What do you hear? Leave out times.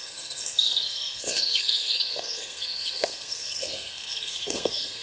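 Woodland birdsong: several small birds chirping and singing without a break, faint, with occasional short snaps and rustles of footsteps in the leaf litter.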